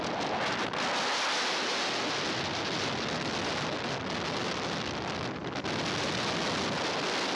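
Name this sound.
motorcycle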